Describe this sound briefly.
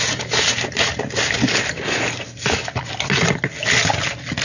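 A dog eating wet food from a plastic tub: irregular licking, lapping and chewing smacks, with its muzzle knocking against the tub.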